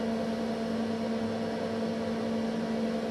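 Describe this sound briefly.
Steady electrical mains hum from the running test gear, a variac and a dimmer each powering a lit filament lamp, held on a couple of low steady tones.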